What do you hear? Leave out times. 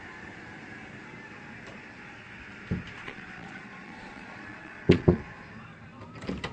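Laundry closet door being opened and shut, with a few light knocks.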